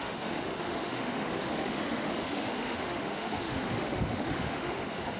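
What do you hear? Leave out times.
Kintetsu commuter electric train passing through the station without stopping.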